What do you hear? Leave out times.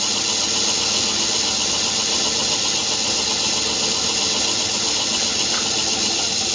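Myford ML7 lathe running steadily with its spindle at about 460 rpm: an even mechanical drone with a thin high whine over it.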